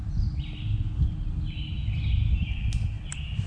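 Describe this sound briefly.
Spring woodland ambience.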